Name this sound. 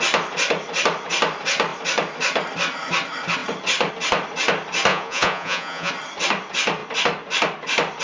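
power hammer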